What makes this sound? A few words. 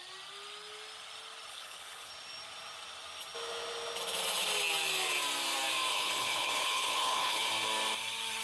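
angle grinder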